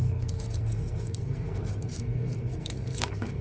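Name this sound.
foil wrapper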